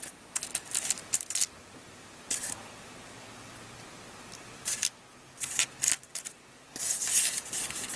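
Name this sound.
plastic bricks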